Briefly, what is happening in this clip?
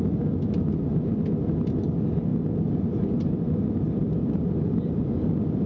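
Steady low roar of engines and airflow heard inside the cabin of an Airbus A320 airliner climbing after takeoff.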